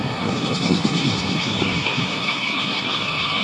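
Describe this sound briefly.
Class 444 Desiro electric multiple unit pulling away, its traction motors giving a steady high whine with a low hum beneath.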